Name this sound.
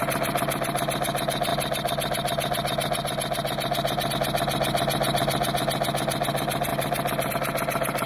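air engine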